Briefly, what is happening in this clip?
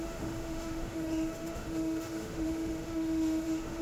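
A machine hum, like an electric motor.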